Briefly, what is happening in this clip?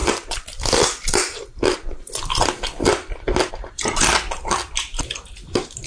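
Close-miked chewing and biting of soy-sauce-marinated raw crab, with wet crunching and cracking as the shell is chewed, irregular and continuous.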